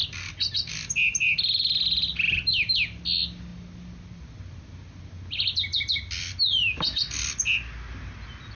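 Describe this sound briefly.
Springtime birdsong: several small birds chirping in clusters of quick, high notes and short sweeps, with pauses between the bursts.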